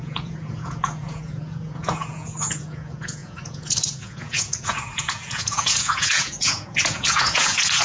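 Long-tailed macaque crunching food: a run of crisp crackling clicks, sparse at first and growing dense and louder over the second half, over a faint low hum.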